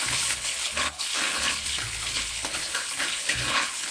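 Chopped garlic and ginger sizzling in hot oil in a metal wok, with a metal ladle stirring and scraping against the pan now and then.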